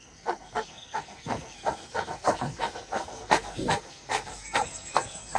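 An orangutan calling: a rapid series of short, hoarse calls, about three or four a second, growing louder.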